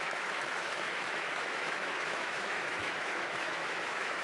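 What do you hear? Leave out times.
Steady applause from a large seated audience of legislators, many hands clapping at once.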